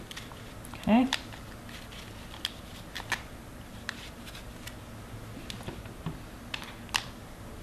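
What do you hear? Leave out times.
Scattered light clicks and rustles of a plastic seed-starting cell pack being filled with moist potting mix and handled.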